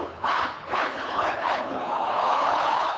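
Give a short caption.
A swimming and diving team in a huddle shouting a cheer together.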